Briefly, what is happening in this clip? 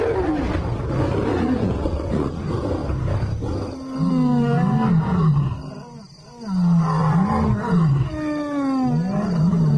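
Male lions fighting.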